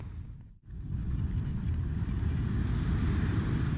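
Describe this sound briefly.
Wind buffeting the camera microphone with a steady low rumble, over surf washing onto a sandy beach.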